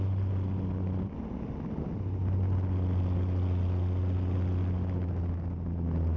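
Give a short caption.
John Deere 6510 tractor's diesel engine running steadily as the tractor drives along.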